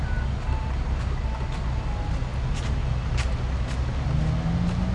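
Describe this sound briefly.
Steady low rumble of road traffic on a city street at night.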